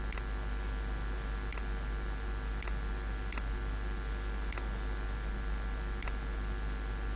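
Computer mouse button clicked six times at uneven intervals, each a short sharp click, over a steady low electrical hum.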